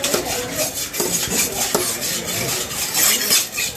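A broad knife scraping the scales off a small fish on a wooden chopping block: rasping scrape strokes with a few sharp knocks of the blade against the wood.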